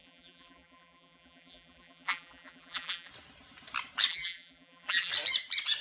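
Sun conures screeching: loud, harsh squawks in short bursts, starting about two seconds in and coming thick and fast near the end, over a faint steady hum.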